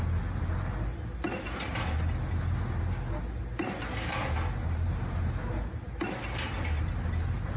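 Pile hammer striking the top of a precast concrete pile three times, about every two and a half seconds, each blow a sharp strike followed by a short metallic rattle. A steady low engine hum runs underneath.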